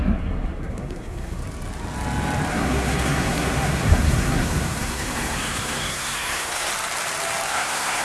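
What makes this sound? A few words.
audience applause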